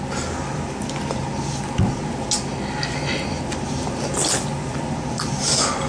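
A man breathing hard and sniffing, with several short breaths through the mouth and nose as he reacts to the burn of an extremely hot pepper extract. A steady low hum runs underneath, and there is a dull thump about one and a half seconds in.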